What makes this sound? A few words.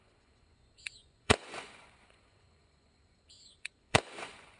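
pistol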